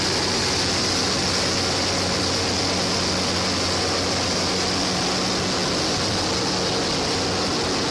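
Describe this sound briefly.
Cabin noise of a single-engine propeller aircraft in flight, heard from the cockpit.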